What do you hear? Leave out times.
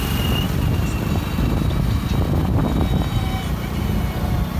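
Steady low road and engine rumble from a moving vehicle, with wind buffeting the microphone in gusts. A few brief, high horn toots from surrounding traffic come through.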